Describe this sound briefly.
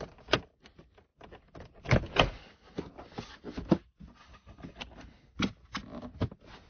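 Irregular clicks and knocks of a Porsche Panamera's plastic front door panel and its clips being worked loose by hand.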